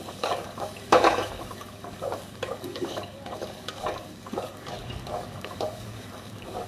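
Wooden spatula stirring and scraping diced carrots, beans and green peas around a metal kadai, with a soft sizzle as the vegetables sauté in a little oil over a raised flame. The strokes are irregular, a few a second, the loudest about half a second in.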